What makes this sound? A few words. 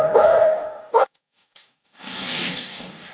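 dog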